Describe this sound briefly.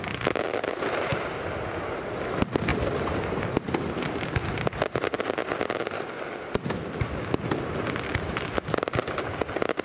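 Aerial fireworks display by Pirotecnia López, firing without pause.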